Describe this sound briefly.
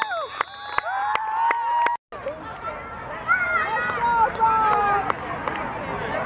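Sideline spectators shouting and cheering in long drawn-out yells as a youth football play ends in a tackle.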